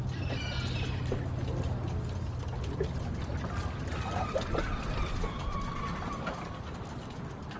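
Water trickling and lapping, full of small splashy ticks, with a few scattered bird calls over it. A low hum runs under it for about the first three seconds.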